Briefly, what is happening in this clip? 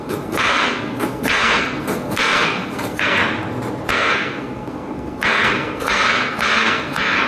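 Chef's knife slicing a piece of galangal root into rounds on a plastic cutting board.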